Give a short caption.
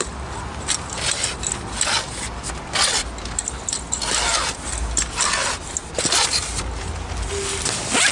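Fishing tackle handled close up.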